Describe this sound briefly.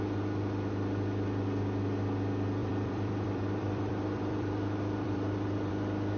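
Helicopter engine and rotor running steadily, heard loud from inside the cabin, with a strong low drone and a steady hum above it.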